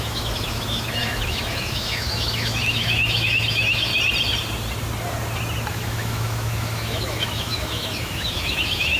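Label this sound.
bird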